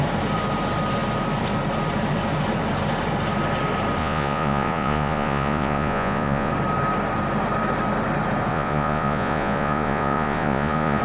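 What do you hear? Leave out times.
Crawler bulldozer's diesel engine running steadily, with a reversing alarm beeping in a fast repeating pattern over it for most of the time.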